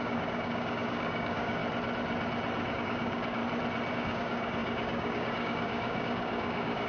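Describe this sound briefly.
Technicolor 810 8mm film-loop projector running.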